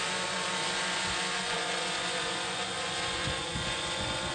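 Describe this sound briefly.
Tarot 680 Pro hexacopter's six electric motors and propellers buzzing in flight, with a pitch that wavers as they adjust.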